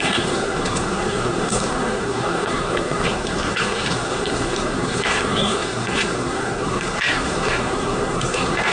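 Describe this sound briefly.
A person eating pasta close to the microphone: soft chewing with a few sharp mouth smacks and fork clicks against a paper bowl.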